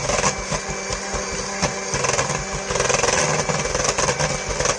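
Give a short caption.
A few light knocks.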